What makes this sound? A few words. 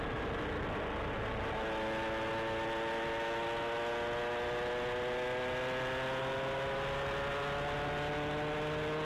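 vehicle engine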